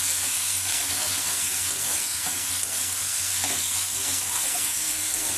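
Potato strips, green peas and tomato sizzling in hot oil in a metal kadai, stirred and turned with a metal spatula that scrapes and clicks lightly against the pan.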